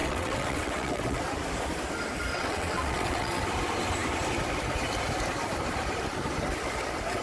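Steady road noise from a moving vehicle driving through city traffic: a continuous low rumble with no distinct events.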